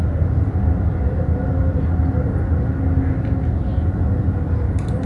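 Steady low rumble with a faint hum, even in loudness, and a few light clicks near the end.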